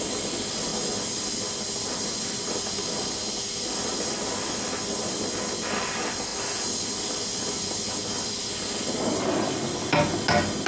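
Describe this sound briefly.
Gas torch hissing steadily as it heats the top of a sword's pommel.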